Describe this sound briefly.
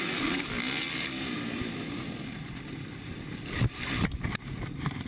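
TM supermoto motorcycle engine racing, revving up and falling away again and again through the gears, heard from the rider's helmet camera.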